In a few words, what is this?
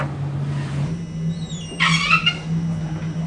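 squeak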